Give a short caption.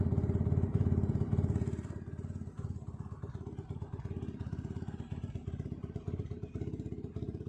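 Benelli Leoncino 250's single-cylinder four-stroke engine, breathing through its stock muffler, running just after starting.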